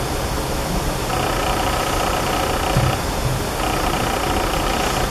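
Room tone: a steady faint hum with some faint held tones, and a slight knock about three seconds in.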